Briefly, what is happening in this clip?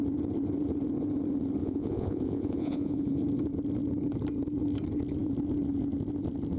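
Mountain bike ridden fast over a dirt forest trail, heard from a camera mounted on the bike: wind rumble on the microphone and the rattle of the bike over the ground.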